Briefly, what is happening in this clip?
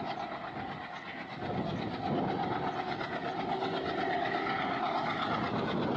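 Diesel locomotive hauling a coach as it approaches: engine running and wheels clattering on the rails, growing louder as it nears.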